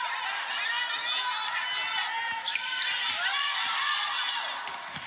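Basketball dribbled on a hardwood court in an arena, with sharp sneaker squeaks and scattered player and bench voices.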